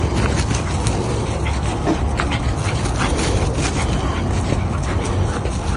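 A husky and a small dog playing chase: panting, and many irregular light patters and rustles of paws running over grass, under a steady low rumble.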